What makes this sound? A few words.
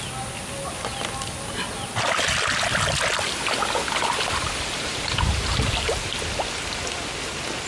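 water splashing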